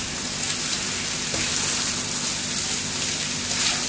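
Noodles and egg sizzling in a hot wok as a spatula turns and stirs them, a steady hiss with a few light scrapes and clicks. A sharp knock of the spatula on the wok comes right at the start.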